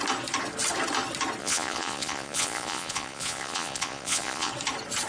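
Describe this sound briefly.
Automatic double-end wire crimping machine running continuously.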